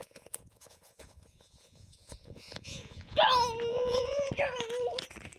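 A child's voice holding a long, wavering vocal note for about two seconds, starting about three seconds in. Before it come scattered clicks and rustling from the tablet being handled close to its microphone while spinning.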